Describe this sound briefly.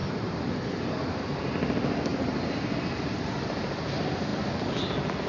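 Steady outdoor street noise with a low hum underneath.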